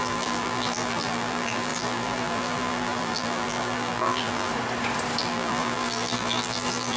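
Hot canola oil crackling softly with scattered small pops as fried onion slices are lifted out of it with a spoon. One clink of the spoon against the pot about three and a half seconds in, over a steady low hum.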